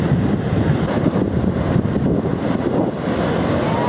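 Rough surf breaking and washing up the beach, with strong wind buffeting the microphone into a steady loud rush.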